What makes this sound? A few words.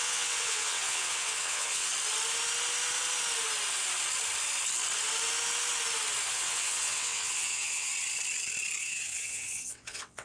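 angle grinder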